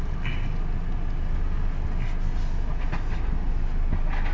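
Car engine and low steady rumble heard inside the cabin as the car is maneuvered at low speed, with a few faint short sounds over it.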